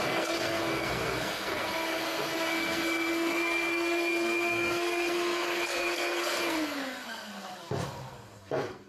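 Electric hand mixer whipping egg whites to stiff peaks in a plastic bowl, its motor running at a steady pitch, then switched off about six seconds in and winding down. Two sharp knocks follow shortly after.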